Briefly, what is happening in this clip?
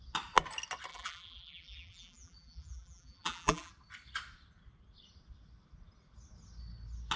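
Spring-powered Walther P99 airsoft pistol being cocked and fired.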